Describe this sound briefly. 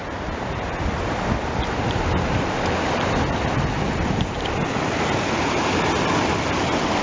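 Wind buffeting the camera microphone: a steady, loud rumbling rush of noise.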